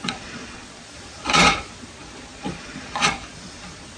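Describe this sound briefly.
Cranked paring chisel paring thin cuts from a hinge socket in a wooden box side by hand.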